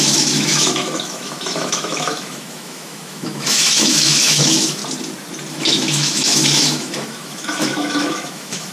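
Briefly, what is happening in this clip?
Kitchen tap running into a stainless steel sink in several short bursts as a cloth is rinsed under it.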